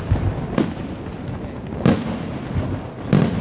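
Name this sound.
fireworks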